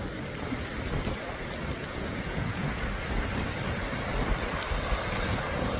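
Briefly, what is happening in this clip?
Wind buffeting the microphone over steady rain.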